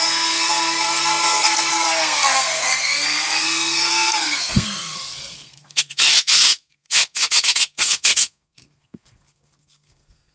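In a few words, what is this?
rotary tool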